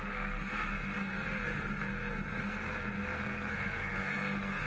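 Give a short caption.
Dirt modified race car's engine running hard at racing speed, a loud steady drone whose pitch wavers a little as the car laps the track.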